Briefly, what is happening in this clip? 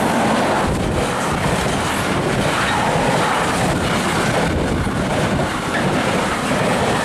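Intermodal freight train of trailer-carrying wagons rolling past close by, a steady loud rumble and clatter of wheels on rail.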